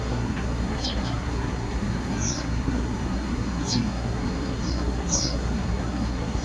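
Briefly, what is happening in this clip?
White wagtail giving its sharp 'chichi' calls: short, high, downward-slurred notes repeated at irregular intervals.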